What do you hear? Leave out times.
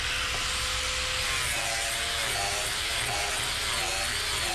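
Handheld angle grinder with a sanding disc running steadily as it sands a strip of hardwood.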